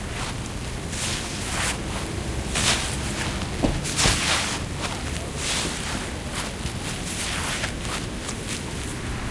grass noises
walking on grass
ambience, field-recording, grass